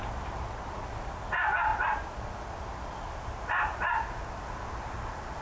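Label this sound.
dog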